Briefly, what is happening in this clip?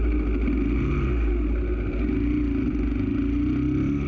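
Motorcycle engine running steadily and fairly quietly at low speed.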